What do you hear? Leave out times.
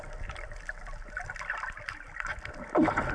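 Underwater sound picked up through an action camera's waterproof housing.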